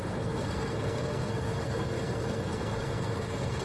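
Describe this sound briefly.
Steady engine and road noise heard inside a moving bus on the highway, strongest in the low end with a faint steady hum.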